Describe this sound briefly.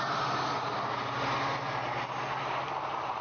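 WDP4D diesel-electric locomotive with a 16-cylinder EMD two-stroke engine, droning as it approaches.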